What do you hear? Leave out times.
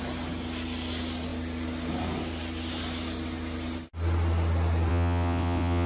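Carpet extraction equipment running.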